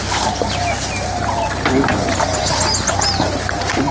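Birds chirping and calling, with a quick run of high notes and arching whistles about three seconds in. A few faint sharp clicks are scattered through.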